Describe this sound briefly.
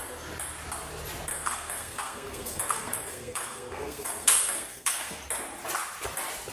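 Table tennis ball being struck back and forth in a rally, a quick series of sharp clicks off the paddles and table.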